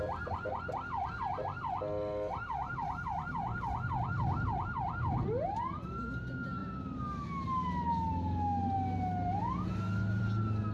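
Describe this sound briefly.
An ambulance siren heard from inside the cab of a 2015 Fiat Ducato ambulance, over the van's engine and road noise.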